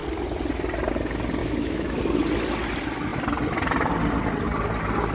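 Small waves washing up onto a pebble beach with wind buffeting the microphone, under the steady low drone of a helicopter flying overhead.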